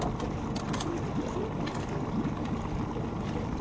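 Wind rumbling on the microphone over water lapping at a small boat's hull, with a few faint clicks about a second in.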